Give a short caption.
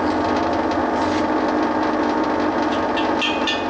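Stick welder running with its cooling fan making a loud, steady racket; mud dauber nests built onto the fan inside it cause the noise.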